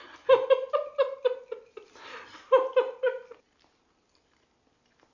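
A woman laughing in quick repeated high-pitched 'ha' pulses, two bouts with a breath between them, stopping about three and a half seconds in.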